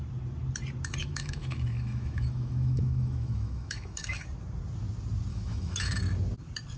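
Metal spoon clinking a few times against a small ceramic bowl and scraping sauce onto the food, with some clicks in quick little runs, over a steady low rumble that fades out near the end.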